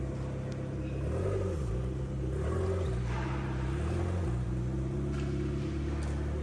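McLaren supercar's twin-turbo V8 running at low revs under light throttle as the car creeps forward, its note dipping and rising several times.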